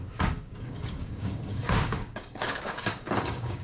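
A few sharp knocks and clatters of things being handled in a kitchen, the loudest about two seconds in.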